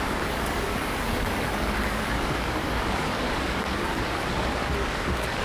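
Steady rain falling, an even hiss with a few scattered drip ticks.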